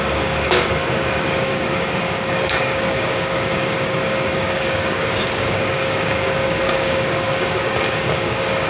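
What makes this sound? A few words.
welding machine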